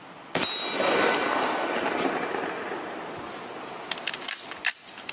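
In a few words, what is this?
rifle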